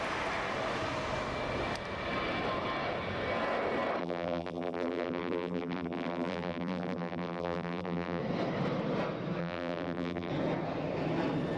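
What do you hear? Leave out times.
Jet engines of a Boeing 737-800 at takeoff power as it climbs away, a loud steady rumble with a whine that falls in pitch as it passes.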